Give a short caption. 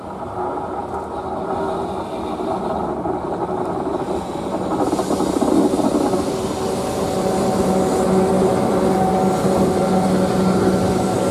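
EF63 electric locomotive rolling slowly past at close range.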